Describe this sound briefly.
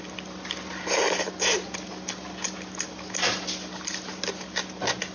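A person eating close to the microphone: chewing, biting and wet mouth smacks, with scattered small clicks.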